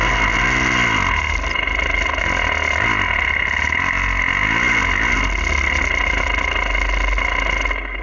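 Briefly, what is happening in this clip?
Two-stroke 300cc enduro dirt bike engine running under way, its revs rising and falling.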